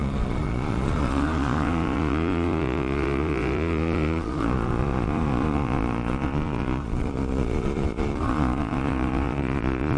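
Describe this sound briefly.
Motorcycle engine pulling hard.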